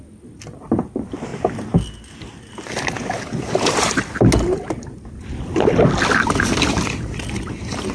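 Knocks and water splashing around a kayak, with one loud thump about four seconds in.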